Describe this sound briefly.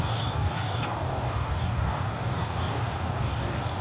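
Outdoor ambience.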